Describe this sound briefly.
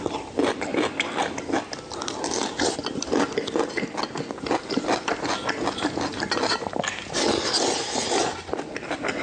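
Close-miked eating: a mouthful of braised pork belly and rice being chewed, a dense run of small wet clicks, with chopsticks now and then clinking and scraping on a steel bowl.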